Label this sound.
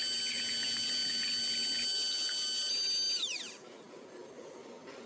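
toy motor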